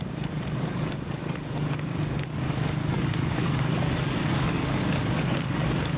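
A motorcycle engine runs steadily alongside a harness horse pulling a racing cart on a road, with the horse's hoofbeats striking over the engine drone. The whole sound grows steadily louder.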